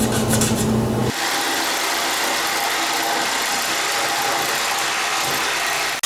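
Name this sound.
power saw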